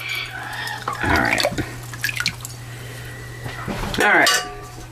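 Brine dripping and splashing back into a pot as a metal measuring cup is dipped in it and lifted out, with a few light knocks and a steady low hum underneath.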